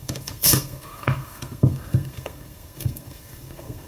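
Small, sharp metal clicks and taps as a screwdriver works at the bear-trap safety spring in a break-barrel air rifle's trigger assembly, five or six irregular ones, the sharpest just over half a second in.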